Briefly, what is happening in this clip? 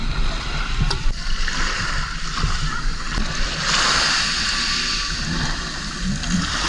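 A jet ski's engine running as it pulls away across the water.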